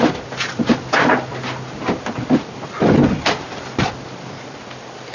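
Irregular wooden knocks, creaks and thuds from footsteps and handling on old, weathered barn loft floorboards, the loudest thump about three seconds in.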